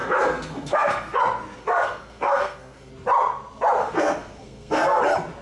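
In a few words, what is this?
dog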